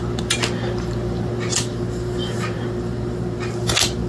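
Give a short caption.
A spatula scraping banana bread batter into a foil-lined loaf pan: faint scrapes and a few short taps.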